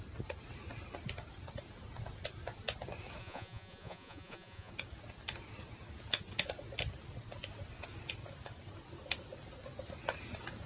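Adhesive lint roller rolled over a futon cover and a cat's fur, its sticky tape pulling off the fabric in faint, irregular crackling ticks, a few of them sharper about five and a half to six and a half seconds in.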